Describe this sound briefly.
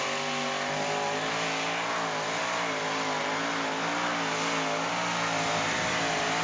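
Multi-engine modified pulling tractor's supercharged engines running at full throttle as it pulls the weight-transfer sled.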